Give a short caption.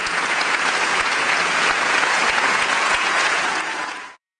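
Audience applauding.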